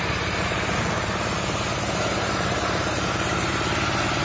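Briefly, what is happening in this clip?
Engine of a two-wheel hand tractor converted into a brush-clearing mower, running steadily at working speed as it is pushed through thick undergrowth. Its note wavers a little with the load.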